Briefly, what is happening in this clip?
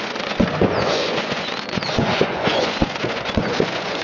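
Weco Power Tec PRO 300.1 pre-fused firework show firing aerial effects: a dense continuous crackle with a dozen or more sharp bangs and a few short whistles.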